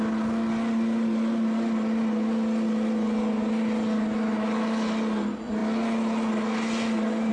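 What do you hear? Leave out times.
Union Pacific Big Boy 4014's steam whistle blowing long, steady blasts with a chord-like tone.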